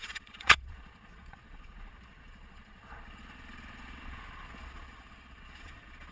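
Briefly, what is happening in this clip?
Adventure motorcycle engine running as the bike is ridden over a rocky dirt track, with tyres crunching on gravel and the bike rattling.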